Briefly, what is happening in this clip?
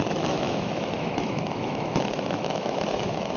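Fireworks going off in a dense, unbroken barrage of crackling and bangs from rockets and firecrackers.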